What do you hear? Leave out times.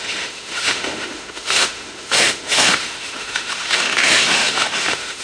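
Dry banana leaves being pulled, torn and crumpled by hand: a series of short crisp rustles and rips.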